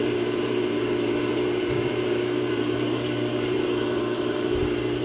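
Steady electrical hum of shop machinery with several steady tones, and a couple of faint low knocks as the lathe's tailstock is slid up to the work.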